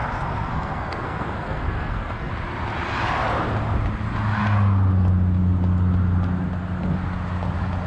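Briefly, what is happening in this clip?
Road traffic.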